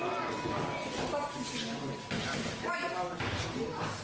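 Voices calling out in a large, echoing gym hall during a kickboxing bout, broken by several sharp thuds of gloved punches and kicks landing.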